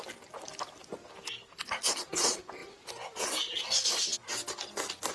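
A person eating noodles: repeated wet slurps and chewing, with the longest slurps about two seconds in and again around four seconds in.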